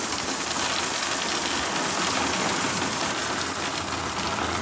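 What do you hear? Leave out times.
Water softener salt pellets pouring from a bag into a water softener's plastic brine tank: a steady rushing rattle of pellets cascading onto the salt pile.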